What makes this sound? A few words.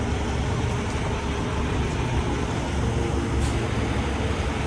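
fire truck engine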